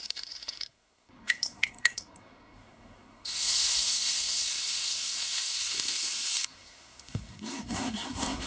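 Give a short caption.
A sequence of close-miked food-prep sounds.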